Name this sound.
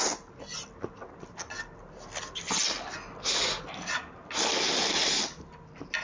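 slurping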